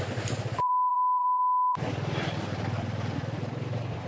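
A motorcycle engine running under way with road and wind noise. About a second in, all sound is replaced for about a second by a steady, high edited-in censor bleep, then the engine is heard again.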